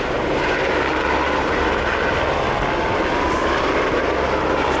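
Helicopter flying overhead, its engine and rotor a steady loud noise that grows louder about a second in.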